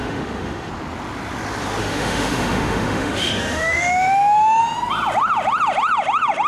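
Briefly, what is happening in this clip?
Fire engine siren on a turning-out emergency vehicle, heard over traffic noise.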